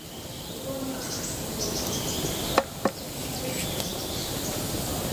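Sharp knocks of a metal camping pot and its wire bail against a wooden pot hook as the pot is hung over a wood fire: one just after the start and two in quick succession about two and a half seconds in. A steady hiss runs under them, with birds chirping.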